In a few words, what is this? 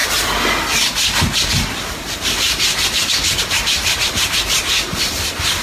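hand rubbing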